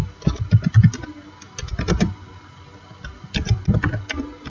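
Typing on a computer keyboard: three short runs of keystrokes with pauses between them.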